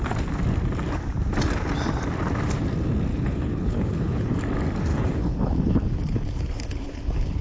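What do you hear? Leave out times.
Kona Process 153 mountain bike riding down a rough dirt and stone trail: tyres crunching over the ground with frequent clicks and rattles from the bike, under loud wind rumble on the action camera's microphone.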